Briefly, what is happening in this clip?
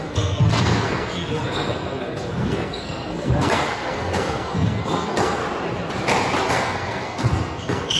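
A squash rally.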